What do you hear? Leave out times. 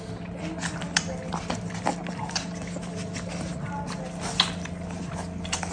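Basenji puppies suckling from their standing mother: many short wet smacking and sucking clicks over a steady low hum.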